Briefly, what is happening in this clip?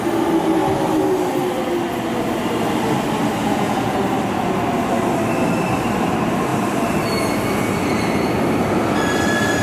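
JR Yamanote Line E231-500 series electric train pulling into the platform and braking. Its motor whine falls steadily in pitch as it slows, over wheel and rail noise, and grows louder as the cars draw close.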